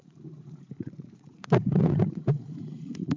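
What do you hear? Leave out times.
Underwater gurgling.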